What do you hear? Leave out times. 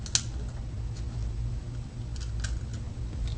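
A few small sharp plastic clicks as etched button caps are pressed onto an Insteon KeypadLinc V2 dimmer keypad.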